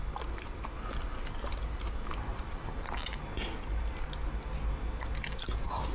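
Close-up mouth sounds of a person slurping and eating a thick, stringy, translucent jelly from a wooden spoon: irregular sucking, smacking and small clicks, with one sharper tick about three and a half seconds in.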